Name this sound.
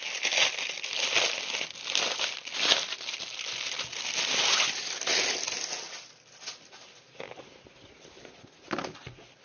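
plastic packaging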